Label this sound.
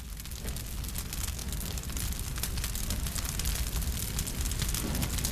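fire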